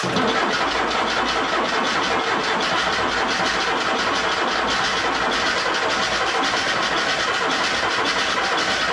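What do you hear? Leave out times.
An engine running with a fast, even beat, stopping abruptly and starting again.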